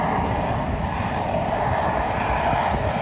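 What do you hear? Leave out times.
Blue Angels F/A-18 Hornet fighter jets flying past, a loud, continuous jet engine sound that swells and fades as they pass.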